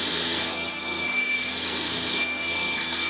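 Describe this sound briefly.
Table saw running with a steady high blade whine while wooden pieces are crosscut on a sled, the cutting noise swelling and easing with each pass.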